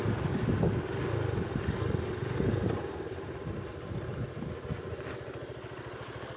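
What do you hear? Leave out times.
Small motorcycle engine running as the bike rides along a gravel road.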